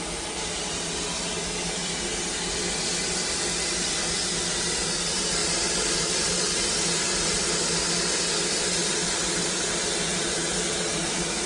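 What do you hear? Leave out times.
Vulcan Iron Works steam locomotive standing under steam: a steady hiss of escaping steam with a steady mechanical hum beneath it.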